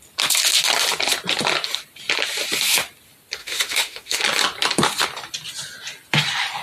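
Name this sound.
piping bag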